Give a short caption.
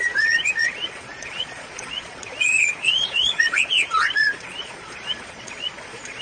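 Birds chirping.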